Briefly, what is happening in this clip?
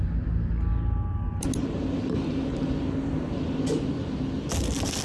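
Scattered sharp clicks and taps.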